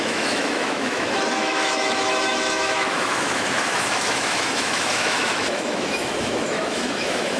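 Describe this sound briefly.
Santa Fe intermodal freight train passing close at speed, its wheels clattering over the rail joints behind a GE B40-8 diesel locomotive.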